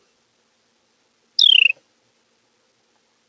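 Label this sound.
wren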